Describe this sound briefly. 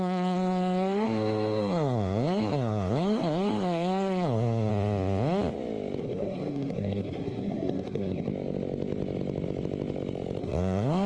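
Chainsaw cutting into the trunk of a maple tree.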